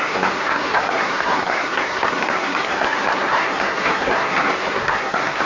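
Television studio audience applauding steadily.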